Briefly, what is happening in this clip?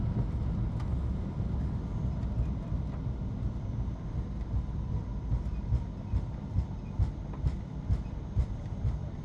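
Cabin sound of a Boeing 737-800 on its landing rollout.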